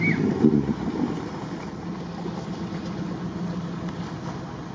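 Off-road 4x4's engine running steadily as the vehicle drives through a mud crossing, getting fainter over the few seconds.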